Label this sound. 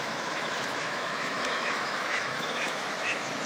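duck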